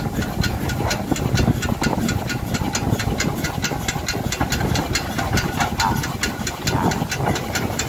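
Small industrial steam locomotive working a short passenger train at low speed, with rapid even exhaust beats, about six a second, over a low rumble of wheels and motion.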